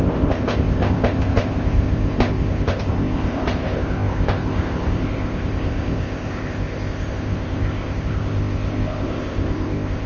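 Steady low rumble of background noise, with light scattered clicks and ticks as cable connectors and plastic parts are handled inside an opened all-in-one computer.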